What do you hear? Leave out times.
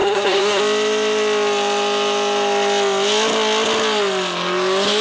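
Motorcycle doing a burnout.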